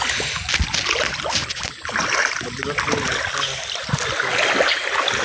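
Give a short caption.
Shallow stream water rushing and splashing, with several sharp clicks.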